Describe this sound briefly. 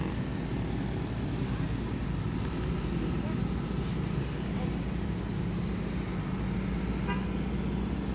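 Steady city traffic noise, mostly motorcycle engines running close by in a stream of scooters and cars.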